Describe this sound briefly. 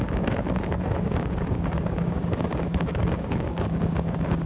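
Motorboat engine throttling up.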